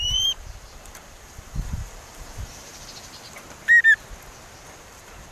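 Common iora whistling: one rising whistle that levels off near the start, then two short, sharp notes about three and a half seconds in, the loudest sounds here. A dull low thump comes about one and a half seconds in.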